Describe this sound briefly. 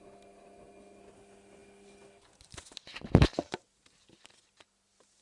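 Washing machine drum motor humming steadily while it tumbles the wash.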